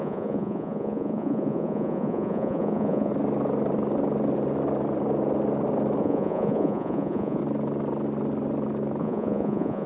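Lockheed XH-51 helicopter in flight: a steady hum of engine and rotor, a few held low tones under an even rushing noise that does not change.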